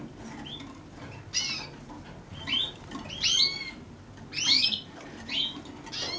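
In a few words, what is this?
canary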